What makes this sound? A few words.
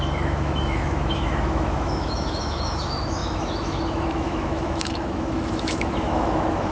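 traffic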